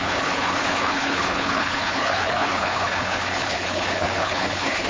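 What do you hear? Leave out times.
Ryobi 40-volt brushless cordless push mower running, its pitch dipping and recovering a few times as it cuts grass.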